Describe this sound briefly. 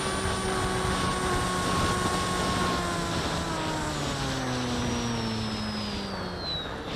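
Radio-controlled float plane's motor and propeller at high throttle, heard from a camera on the wing: a steady drone with a high whine over a rush of air.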